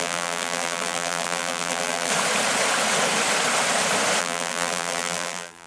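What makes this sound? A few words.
stream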